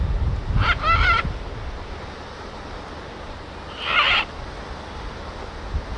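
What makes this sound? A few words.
macaw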